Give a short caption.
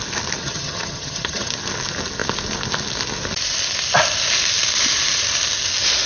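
Whole pangasius fish sizzling on a wire grill over a charcoal fire, with scattered crackles from the embers.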